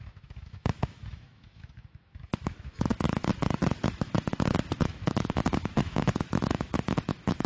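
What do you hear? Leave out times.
Aerial fireworks going off.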